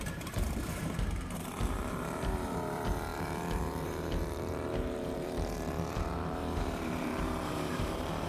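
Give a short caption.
Harley-Davidson Dyna's V-twin engine held at high revs while the rear tyre spins on the tarmac in a burnout, with a wavering tyre squeal over the engine's pulsing beat.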